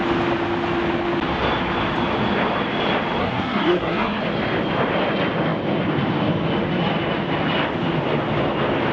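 Steady jet-engine roar of a twin-engine Embraer regional jet climbing out after takeoff, with a high turbine whine that comes in about one and a half seconds in and slowly sinks in pitch.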